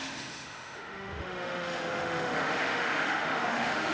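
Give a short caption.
Trucks and buses passing one after another on a concrete highway, engine and tyre noise swelling as each approaches and fading as it goes.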